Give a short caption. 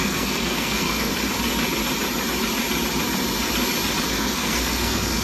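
First-generation Xiaomi Mi Robot Vacuum running with a steady mechanical whir as it drives back onto its charging dock.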